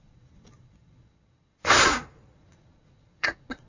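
A single short, sharp breath, a sigh-like exhale lasting about half a second, about two seconds in. A few faint clicks follow near the end.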